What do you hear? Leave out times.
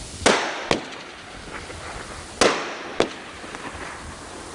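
Cutting Edge Fireworks 'Stretch' multi-shot firework cake firing a sequence of aerial shots.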